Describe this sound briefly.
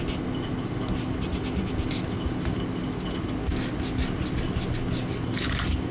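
Pencil scratching on drawing paper, with a hand rubbing across the sheet. A few sharp knocks come at intervals over a low steady hum.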